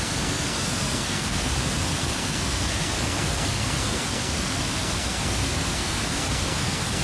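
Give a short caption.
Niagara's Horseshoe Falls thundering down, heard from a portal directly behind the falling water: an even, unbroken rushing noise.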